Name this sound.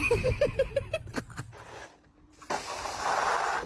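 hose spray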